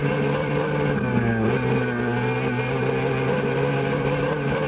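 Formula racing boat's outboard engine running at high revs with a steady, high pitch. It dips briefly about one and a half seconds in and picks up again, over the rush of water spray.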